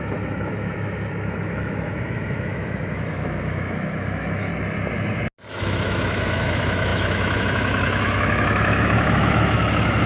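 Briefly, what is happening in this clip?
Diesel farm tractor engines running as the tractors push and level soil with front-mounted blades.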